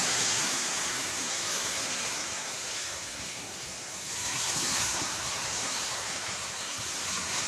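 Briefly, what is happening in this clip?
Small waves breaking and washing up a sandy beach.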